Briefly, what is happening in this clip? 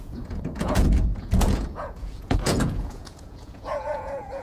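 A dog barking several times, in short separate barks.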